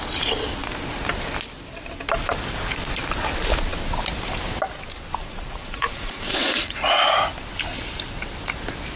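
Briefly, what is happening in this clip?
Wooden spoon scraping and knocking against a wooden bowl while eating, giving many small scattered clicks.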